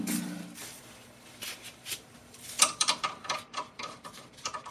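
A brief metallic ring and hum in the first second. From about three seconds in comes a fast, uneven run of ratchet wrench clicks as the strut fasteners are snugged, faint throughout.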